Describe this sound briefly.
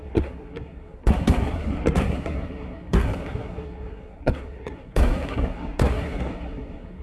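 Aerial fireworks shells bursting in quick succession.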